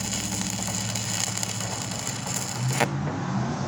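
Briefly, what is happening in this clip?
Stick-welding arc crackling and hissing as an E6013 3/32-inch rod burns at 45 amps DC electrode positive on thin mild steel tubing, over a steady low hum.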